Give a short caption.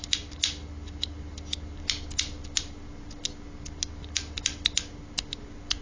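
Bare, unlubed linear mechanical keyboard switches, among them Kailh Red and JIXIAN Holy Dog, pressed and released between the fingertips one after another.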